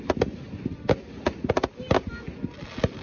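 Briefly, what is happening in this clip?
Aerial fireworks launching and bursting.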